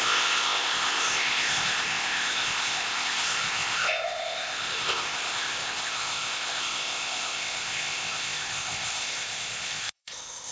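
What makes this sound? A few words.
steam locomotive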